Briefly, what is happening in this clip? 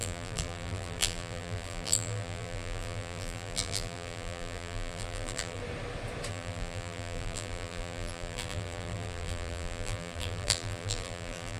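Scattered, irregular light clicks and ticks from an aluminum dental stock tray being handled and worked by hand, over a faint steady hum.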